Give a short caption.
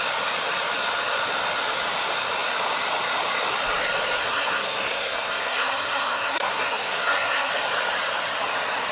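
Hand-held hair dryer blowing steadily over a wet watercolour painting to dry the paint.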